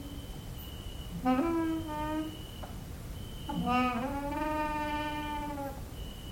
cricket outside, exercising creaking with wooden doors inside
Maribor, Slovenia, August 2012